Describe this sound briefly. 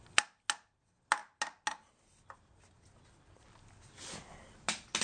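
Metal clinks and knocks as the water pump pulley and its bolts are taken off by hand on a BMW 528i's engine.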